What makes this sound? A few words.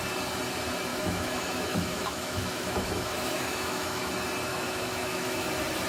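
brush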